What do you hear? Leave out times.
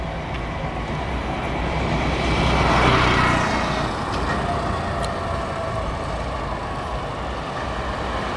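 Road traffic at night: a steady hum of engines and tyres.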